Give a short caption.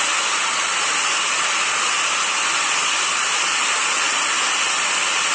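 Handheld electric angle grinder running steadily with an abrasive disc pressed against a billhook's steel blade, a continuous high whine with grinding hiss as the edge is ground and polished.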